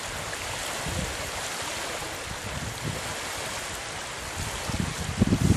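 Steady outdoor rushing noise. Near the end a louder, gusty low rumble of wind hitting the microphone comes in.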